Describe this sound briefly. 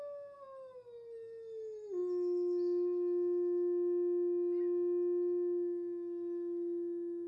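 Gray wolf howling close to the microphone, about 50 to 60 feet off, with its overtones clearly heard.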